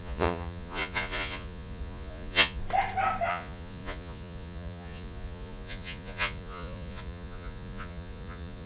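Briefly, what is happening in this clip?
Hand-assembly of an airgun: scattered metal clicks and knocks as the barrelled action is handled, set into its wooden stock and worked with a screwdriver.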